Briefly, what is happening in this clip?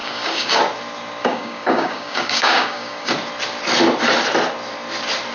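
Two halves of a cured composite wing mold being pried apart by hand: irregular creaks, scrapes and clicks as the halves separate.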